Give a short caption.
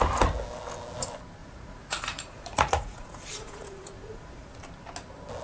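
Electric domestic sewing machine stitching through a fabric zipper panel.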